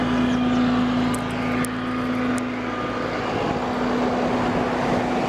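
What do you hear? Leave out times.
Flatbed tow truck's engine running at a steady hum with the PTO engaged to drive the bed's hydraulic pump.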